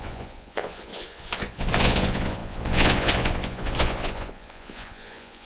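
A heavy MDF cabinet on caster wheels, holding a shop vacuum, is rolled and shoved back into place under a table. It makes a low rumble, with several wooden knocks and bumps as it goes in.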